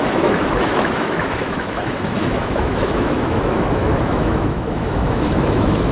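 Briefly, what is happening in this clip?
Sea water surging and washing among concrete breakwater tetrapods, a steady rush.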